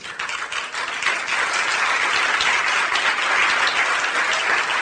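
Audience applauding: many hands clapping, building up over the first second into a steady, dense applause that cuts off suddenly near the end.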